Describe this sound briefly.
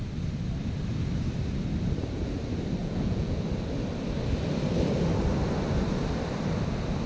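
Heavy storm surf breaking and washing up over a sandy beach, with strong wind buffeting the microphone. The noise swells and eases as the sets of waves come in.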